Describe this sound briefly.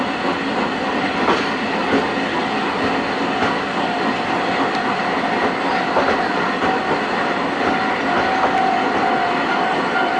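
Old-type JNR passenger coach rolling behind a C58 steam locomotive, its wheels clicking over the rail joints under a steady running noise.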